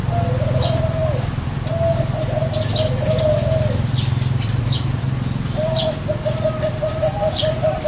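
Zebra dove cooing: a few rolling coo phrases in the first four seconds, a short pause, then a quick stuttering run of coos from about six seconds in.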